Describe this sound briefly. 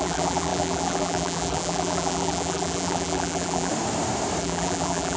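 Fast stream rapids cascading over rocks below a waterfall: a loud, steady rush of water.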